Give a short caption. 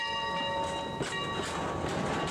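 The bell of replica American-type 4-4-0 steam locomotive Pennsylvania Railroad #331 rings over and over as the engine approaches, each stroke ringing on.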